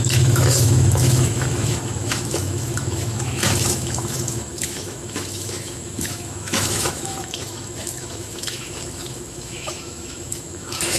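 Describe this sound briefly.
Close-up eating sounds of rice and curries being eaten by hand.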